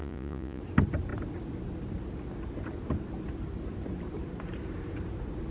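A few knocks from gear being handled on a small boat, the loudest about a second in and another a couple of seconds later, over a steady low hum.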